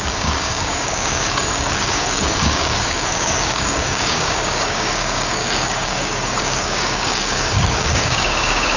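A rainforest insect's continuous high-pitched trill, steady and unbroken, easing off shortly before the end. A second, fainter and lower rattling trill joins near the end.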